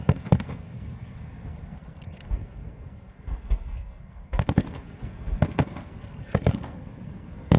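Aerial firework shells bursting with sharp bangs. Two or three come near the start, then a short lull, then single bangs about a second apart through the second half.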